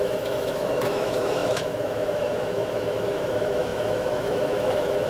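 Steady machine whirring, even in level, with a couple of faint clicks over it.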